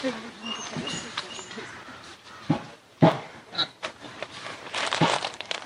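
Pigs grunting faintly, with a few footsteps knocking and crunching on a dirt path scattered with dry leaves.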